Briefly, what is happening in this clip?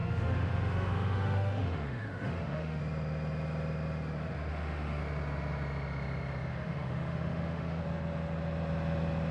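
Car engine accelerating.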